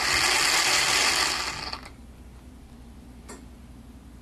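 A small electric drive mechanism on a model tank whirring for about two seconds, swelling and then dying away.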